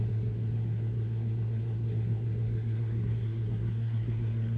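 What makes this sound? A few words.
car engine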